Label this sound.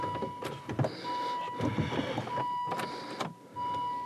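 car chime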